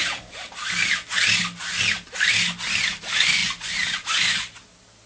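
Rhythmic rubbing or scraping strokes, about three a second, that stop shortly before the end and give way to near silence.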